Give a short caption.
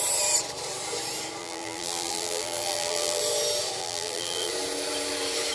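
Small electric motors of a Huina RC wheel loader whining at pitches that change in steps as it drives and lifts its bucket.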